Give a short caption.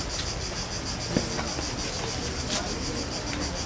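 Insects chirring steadily outdoors in a fast, even pulse, over general background noise.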